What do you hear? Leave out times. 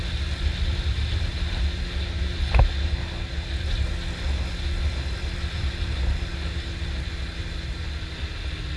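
Honda CB400 Super Four's inline-four engine under way on the road.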